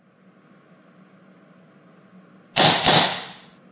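Two quick whooshes close together near the end, the second trailing off, over a faint steady hum.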